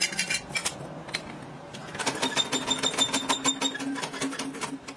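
Hydraulic shop press working as its ram is lowered onto a workpiece: rapid, irregular mechanical clicking and rattling, with a steady hum joining about two seconds in.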